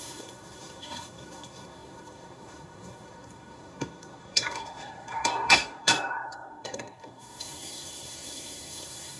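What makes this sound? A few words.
water tap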